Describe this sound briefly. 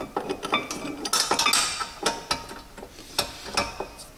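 Light metal clicks and clinks of a rear disc brake caliper and its mount being handled and set over the brake rotor.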